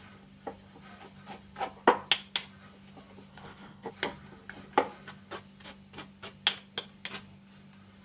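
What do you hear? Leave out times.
Grated cucumber being pressed and stirred in a plastic strainer with a utensil to strain out its juice.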